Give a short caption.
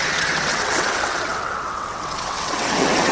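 Ocean surf.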